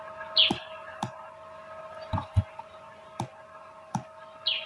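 Computer mouse clicking about seven times at irregular intervals, over a faint steady electrical hum.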